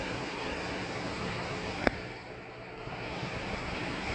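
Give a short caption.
Steady rushing outdoor noise of a river's flowing water with wind buffeting the microphone.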